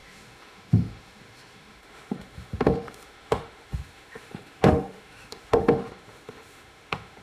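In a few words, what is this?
rolling pin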